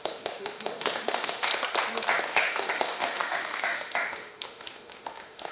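Audience applauding: the clapping starts suddenly, builds to a peak one and a half to two and a half seconds in, then thins out to a few scattered claps near the end.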